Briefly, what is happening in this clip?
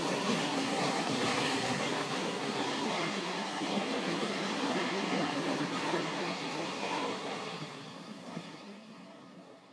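Freight train hauled by an EF510 electric locomotive passing at speed, its wagon wheels clattering over the rails.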